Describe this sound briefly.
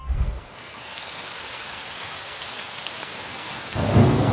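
Thunderstorm: steady heavy rain.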